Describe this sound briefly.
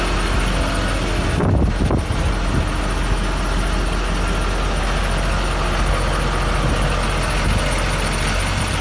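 GMC C5500 dump truck's engine idling steadily.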